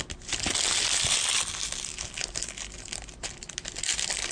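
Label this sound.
foil wrapper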